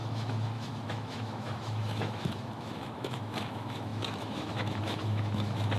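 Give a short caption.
Footsteps of a person and a horse on a gravel paddock: irregular light crunches and clicks over a steady low hum.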